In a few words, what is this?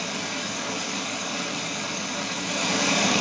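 loudspeaker noise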